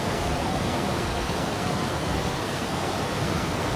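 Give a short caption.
Whitewater rapids of a large, fast river rushing in a steady, even noise without a break.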